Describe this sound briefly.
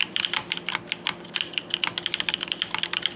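Rapid continuous typing on a mechanical keyboard: TTC Wind linear switches with lubed POM stems in a Frog by Geonworks board with an aluminum plate and CRP R4 keycaps, a dense stream of keystrokes.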